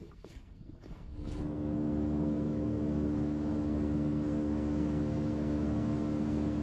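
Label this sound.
outboard motor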